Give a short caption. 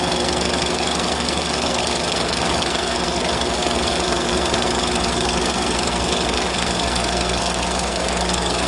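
A steady mechanical-sounding drone: several fixed tones over a constant hiss, unchanging throughout.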